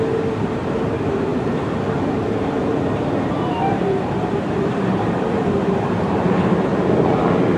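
Steady outdoor background noise: a constant rush with a faint machine-like hum running under it.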